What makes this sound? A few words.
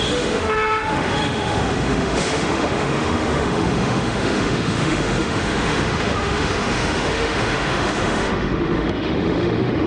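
traffic; deep fryer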